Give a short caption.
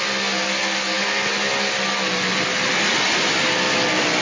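Pickup truck engine at full throttle, revving hard under heavy load as it drags the weighted pull sled down the track.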